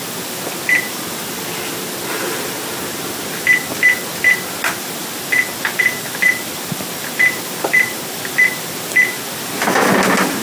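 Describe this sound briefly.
Mobile phone keypad beeping as keys are pressed: about a dozen short beeps at one pitch, in an uneven run, with a couple of sharp clicks among them.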